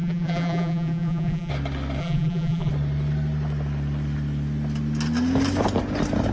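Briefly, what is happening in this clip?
Jeep Wrangler Rubicon engine running low and steady as the Jeep crawls up a rock ledge.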